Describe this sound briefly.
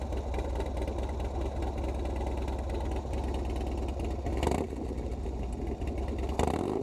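A stock 2006 Harley-Davidson Dyna Low Rider's Twin Cam 88 V-twin running just after being started.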